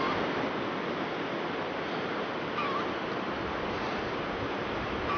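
Steady rushing outdoor noise with three short, high-pitched animal calls spaced a couple of seconds apart.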